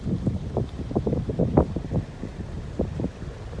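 Wind buffeting the microphone: a low rumble broken by irregular gusts.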